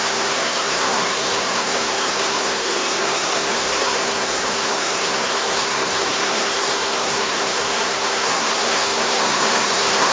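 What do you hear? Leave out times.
Four-row rice combine harvester running as it cuts heavily lodged rice.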